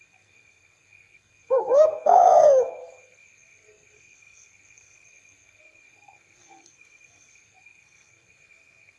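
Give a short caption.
Spotted dove (tekukur) cooing.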